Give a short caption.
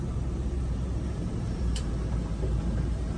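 Cabin noise inside a DHC-6-300 Twin Otter floatplane moving on the water: a steady low rumble from its turboprops and the floats.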